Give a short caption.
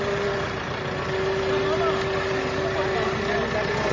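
Tractor diesel engine revved up hard under load, pulling a mud-stuck tractor and loaded trolley.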